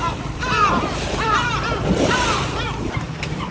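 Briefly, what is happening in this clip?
A bird calling repeatedly from a sea cliff: a run of short calls, each rising and falling in pitch, over the steady low rumble of the boat and wind.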